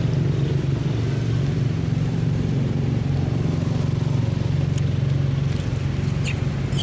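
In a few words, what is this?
engine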